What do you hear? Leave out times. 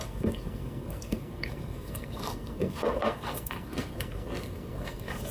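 Children eating a meal.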